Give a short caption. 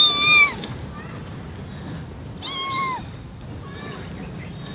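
Ginger kittens and their orange tabby mother cat meowing.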